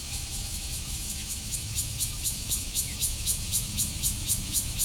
Fugang, Yangmei City, Taoyuan County - Cicadas
In a disused factory, Cicadas., Train traveling through, Distant thunder hit, Sony PCM D50 + Soundman OKM II
Taoyuan County, Taiwan